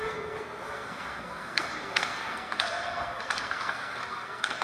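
Ice hockey play: about five sharp clacks of sticks and puck over the steady noise of skates on the ice, with faint distant voices.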